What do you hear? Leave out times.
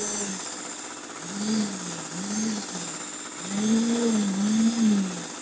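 Concrete poker vibrator running while it is worked through wet concrete in wall formwork.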